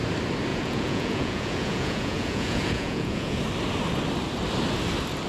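Surf washing and breaking on the shore, swelling twice, with wind buffeting the microphone.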